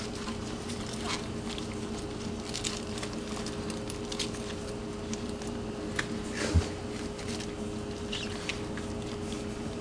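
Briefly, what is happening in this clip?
Banana-leaf parcels rustling and crinkling as they are pushed into place in a glass baking dish.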